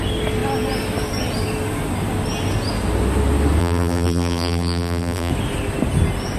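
Small birds chirping in short falling notes, in quick runs of two to four, over a steady rumble of city traffic.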